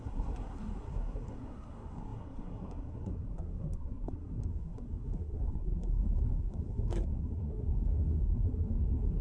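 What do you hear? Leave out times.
Car driving on a road.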